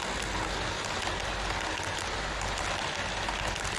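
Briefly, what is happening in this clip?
HO-scale model Twilight Express coaches rolling on KATO Unitrack, the wheels making a steady rolling hiss with rapid, irregular clicking over the rail joints.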